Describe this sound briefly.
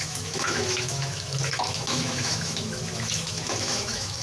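Hot cooking oil sizzling and crackling in a stainless steel wok as a wire-mesh skimmer works through it, lifting out fried galangal crumbs, with oil pouring back through the mesh and frequent sharp clicks and scrapes of the metal skimmer against the pan.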